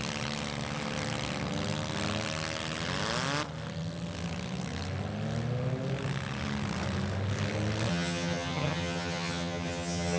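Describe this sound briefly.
Several demolition derby cars' engines running and revving together, their pitch rising and falling over a rushing exhaust noise.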